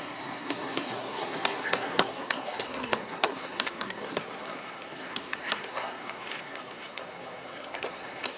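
HO scale model train rolling past on its track: a steady running noise with many irregular clicks from the wheels on the rails, the clicks thickest in the first half.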